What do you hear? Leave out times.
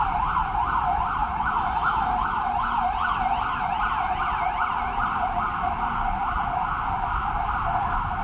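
Emergency vehicle siren in a rapid yelp.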